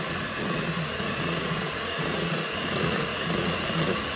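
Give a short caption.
Electric hand mixer running steadily, its twin beaters whipping a thin beer batter in a bowl.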